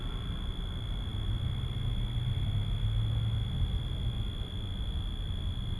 Washington DC, K St NW, Electric power transformer
USA, Virginia, Washington DC, Electric power transformer, Buzz, Road traffic, Binaural